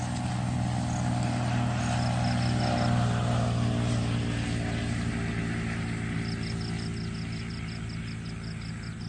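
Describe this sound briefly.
A steady engine hum that slowly fades away.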